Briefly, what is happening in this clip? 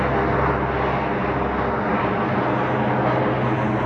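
Lockheed C-130 Hercules flying low, its four turboprop engines and propellers giving a loud, steady drone with a low hum.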